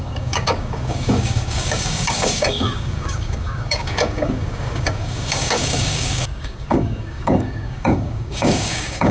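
Steel spanner clicking and clinking against the nuts and sprockets of a baler's roller drive as a bolt is worked, many short sharp clicks and knocks. Three spells of high hiss come in, about a second and a half, five and a half and eight and a half seconds in.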